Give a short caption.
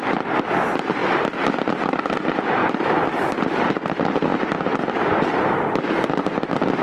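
Daytime aerial fireworks bursting in a dense, rapid barrage of firecracker bangs, the reports overlapping into a continuous crackle.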